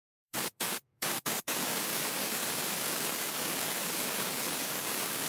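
Air hissing like bagged air-ride suspension airing up to lift a lowered mini truck: five quick short bursts, then a steady hiss.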